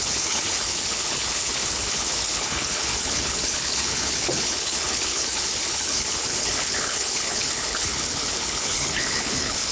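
Cornstarch-and-egg-coated chicken pieces sizzling in hot frying oil, a steady hiss, with a few faint clicks.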